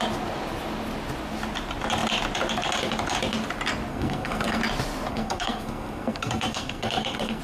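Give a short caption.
Typing on an HHKB Professional 2 with Topre switches, the keyboard resting on a desk mat.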